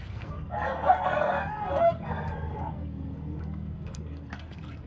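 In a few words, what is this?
rooster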